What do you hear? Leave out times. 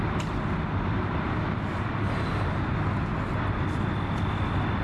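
Steady, even outdoor roar of noise.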